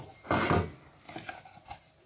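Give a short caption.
A few separate knocks and scrapes from handling a small chopper: its plastic blade insert is lifted out and set down, and its plastic bowl is tipped and knocked against a stainless steel bowl to empty the chopped chili paste.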